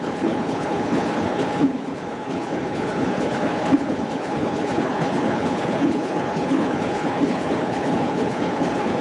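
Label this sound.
mercury arc rectifier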